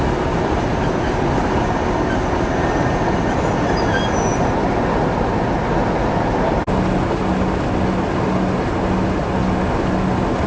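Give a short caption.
Diesel locomotive running close by, a loud steady rumble.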